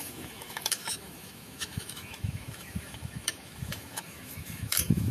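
Scattered light metallic clicks and taps of a tool and brake parts being handled inside a tractor's brake housing, with one sharper click about five seconds in.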